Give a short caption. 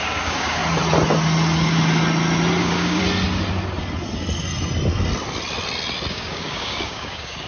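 Trucks blowing Hadley air horns as they pass.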